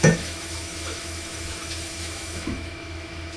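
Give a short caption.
Kitchenware and cupboards being handled: three sharp knocks.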